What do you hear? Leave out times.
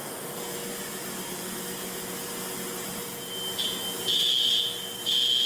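Building fire alarm sounding during a test, a steady buzzy tone.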